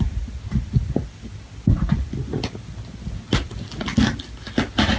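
Hands working open a small package box: scattered clicks, knocks and thumps of handling, with a brief rustle near the end.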